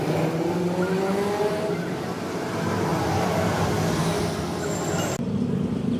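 An engine running, its pitch rising in the first few seconds. About five seconds in, the sound changes abruptly to a steadier hum.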